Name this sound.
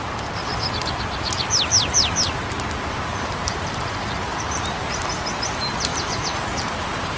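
rain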